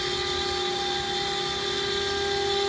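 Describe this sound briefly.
The 9 kW spindle of an ATC CNC router whines steadily as the bit cuts through a wooden board. A higher cutting noise swells and eases as the tool moves along its path.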